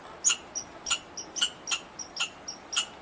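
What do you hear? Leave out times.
American red squirrel calling.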